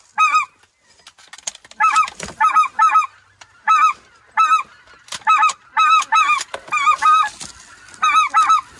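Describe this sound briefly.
Goose calls blown close by.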